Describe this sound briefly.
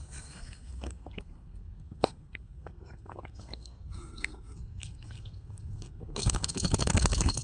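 Dachshund puppy mouthing a frozen puddle.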